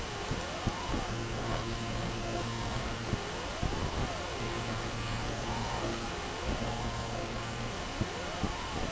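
An emergency-vehicle siren wailing, its pitch sweeping up and down over and over, over a steady background noise.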